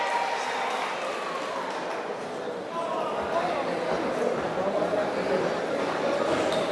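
Voices shouting at ringside during a boxing bout, several overlapping, with a few dull thuds from gloves and feet on the canvas.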